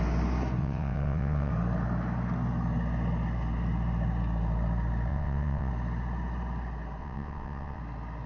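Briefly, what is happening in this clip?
Farm tractor's diesel engine running steadily as it pulls a disc plough through the field.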